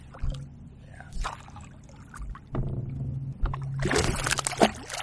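A hooked largemouth bass thrashing and splashing at the surface beside a kayak, with a loud burst of splashing about four seconds in. A few light knocks come before it.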